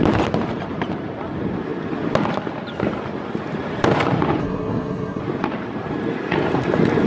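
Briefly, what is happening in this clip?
Aerial firework shells bursting overhead.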